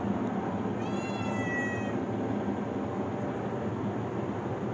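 A domestic cat meows once, a call about a second long starting about a second in, over the steady noise of a basement furnace running.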